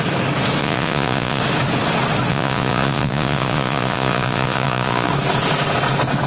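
Steady rushing noise of a roller coaster ride in motion: wind buffeting the microphone and the train running along its track on the Technic Coaster.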